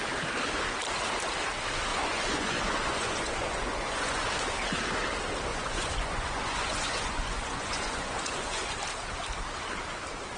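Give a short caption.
Rushing, splashing water from a passing container ship's bow wave and wash, with wind gusting on the microphone as a low rumble.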